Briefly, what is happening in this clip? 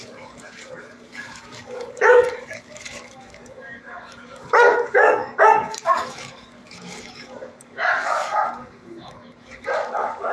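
Dog barking in a shelter's kennels.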